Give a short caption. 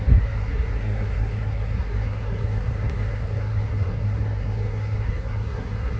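Combine harvester running while harvesting barley.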